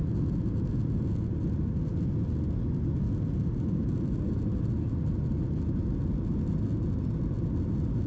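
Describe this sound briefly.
Boeing 737-800 cabin noise during the climb just after lift-off: its CFM56-7B engines and the airflow over the fuselage make a steady low rumble with a faint constant hum, heard from inside the cabin.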